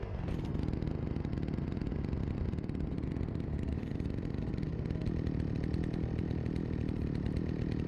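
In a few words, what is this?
string trimmer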